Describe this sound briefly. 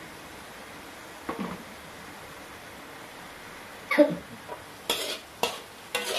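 Blended chili paste sizzling steadily in a metal wok.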